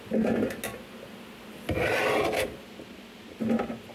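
Knife cutting through small red potatoes on a plastic cutting board, in three scraping strokes: one about half a second in, a longer one around two seconds in, and a short one near the end.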